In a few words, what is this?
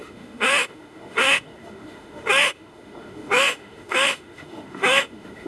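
animal call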